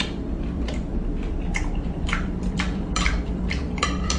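A person eating pork cutlet: short, irregular wet clicks and smacks of chewing, about a dozen spread through, over a faint steady low hum.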